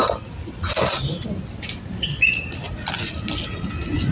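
Dry onion and garlic skins crackling and rustling as they are peeled by hand and with a small knife, in a few short bursts near the start and about a second in. A few faint bird chirps can be heard in the background.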